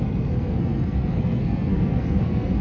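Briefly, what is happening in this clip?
Airbus A320-200's jet engines running, heard as a steady low rumble inside the passenger cabin while the airliner taxis.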